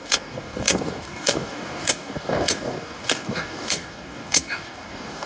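Hammer striking a steel cold chisel with a yellow hand guard into hard rock, nine steady blows a little under two a second, each with a sharp metallic ring. The blows stop about four and a half seconds in.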